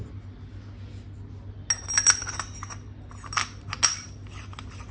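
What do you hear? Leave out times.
Scattered clicks and clinks of small hard parts being handled and set down while a wireless tattoo pen kit is unboxed.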